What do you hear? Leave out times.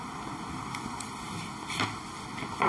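Tarot cards being handled.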